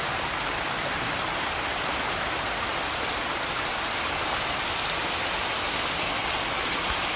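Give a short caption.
Steady, even rushing of flowing stream water.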